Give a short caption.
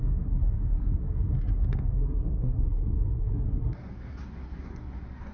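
Car running slowly, heard from inside the cabin as a steady low engine and road rumble.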